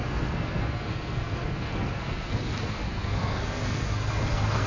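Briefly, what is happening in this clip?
Scooter engine running steadily under heavy wind buffeting on the microphone.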